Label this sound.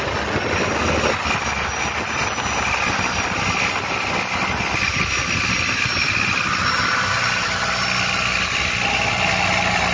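boat engine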